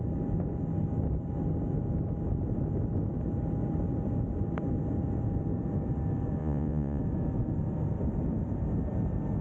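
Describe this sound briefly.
Motorbike engine running steadily at cruising speed, a constant hum with wind noise on the microphone.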